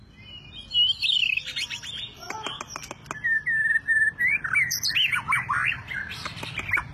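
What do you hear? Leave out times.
White-rumped shama (murai batu) singing: varied bursts of clear whistles, some notes held steady, others in quick rattling runs, with short pauses between phrases.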